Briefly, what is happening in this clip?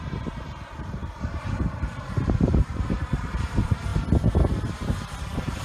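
Bell 206 JetRanger helicopter flying past, its turbine and two-blade rotor making a continuous rumble that surges unevenly and takes on a slowly sweeping, phasing tone as it comes closer.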